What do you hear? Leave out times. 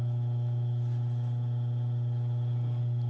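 Steady low hum of an industrial sewing machine's motor running idle.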